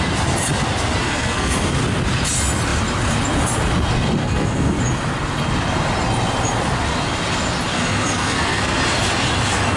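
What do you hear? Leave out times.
Double-stack intermodal container train rolling past: a steady rumble and rattle of steel wheels on the rails and the well cars, with scattered clicks.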